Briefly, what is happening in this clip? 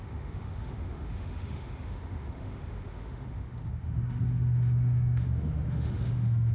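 Steady low rumble of a car's engine and tyres heard from inside the cabin while driving.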